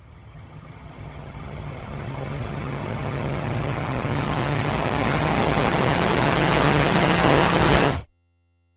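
A steady rushing noise fades in from silence and swells louder for about eight seconds, then cuts off abruptly; a single brief click follows about a second later.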